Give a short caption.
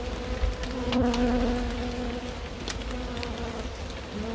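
Honeybees buzzing around an open nucleus colony as its frames are worked, a steady hum.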